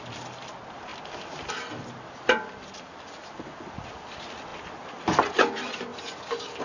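Metal fuel rail and injectors from a Jeep Cherokee XJ 4.0-litre six clinking and knocking against engine parts as they are worked out by hand through the hoses and wiring. There is light rattling throughout, a sharp ringing knock about two seconds in, and two louder knocks close together about five seconds in.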